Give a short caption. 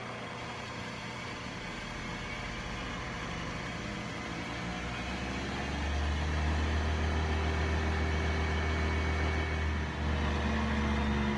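Powermatic 90 wood lathe running on its belt-and-variable-pulley drive as the speed handle is moved to bring it up in speed.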